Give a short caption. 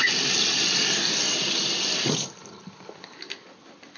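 Tap water running steadily into a basin.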